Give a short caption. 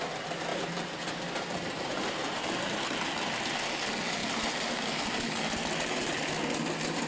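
Märklin model trains running on the layout's metal track: a steady mechanical whir and clatter of small motors and wheels, slowly growing louder and softer.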